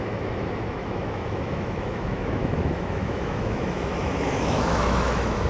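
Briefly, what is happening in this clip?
Freight train of container wagons running across a bridge: a steady low rumble of wheels on rails.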